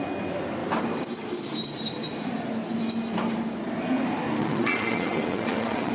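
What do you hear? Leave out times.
5-axis CNC router running through axis moves without cutting: the drive motors whine, sliding up and down in pitch as the gantry and spindle head traverse and swivel.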